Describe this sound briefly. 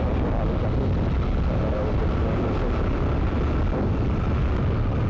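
Loud wind rush and buffeting on the microphone of a moving two-wheeler, with engine and road noise beneath.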